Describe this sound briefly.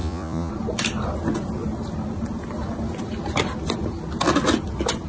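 Close-up eating sounds of a breadcrumb-coated pastry: bites and chewing.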